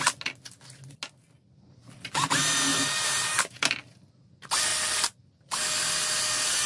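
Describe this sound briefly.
Power drill with a small twist bit boring holes through a plastic enclosure lid.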